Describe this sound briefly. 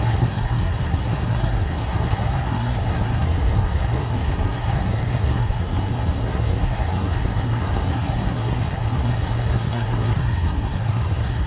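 Honda 400X's parallel-twin engine running at a steady pace while riding, its low engine note even throughout, under a steady rush of road noise.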